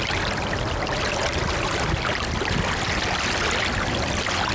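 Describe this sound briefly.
River water lapping and splashing at the shore in small irregular splashes, with a faint steady low hum underneath.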